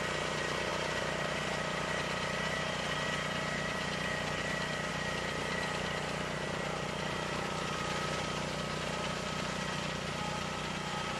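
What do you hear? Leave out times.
Walk-behind paddy reaper's engine running.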